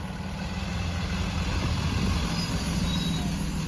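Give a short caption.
Diesel engine of a 2020 Blue Bird Vision school bus, a 6.7-litre Cummins, pulling away and driving close past.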